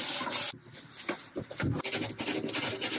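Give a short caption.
Hand sanding an oak table top with a sanding sponge.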